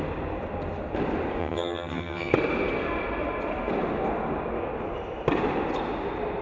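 Tennis ball struck by rackets in a rally: two sharp hits about three seconds apart, echoing in an indoor hall.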